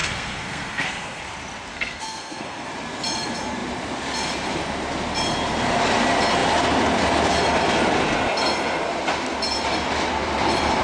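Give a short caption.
Diesel shunting locomotive running as it moves a coach along the track.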